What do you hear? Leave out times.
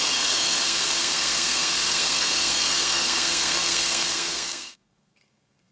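Belt grinder running, its abrasive belt grinding a steel knife blade: a steady hiss over the motor's hum.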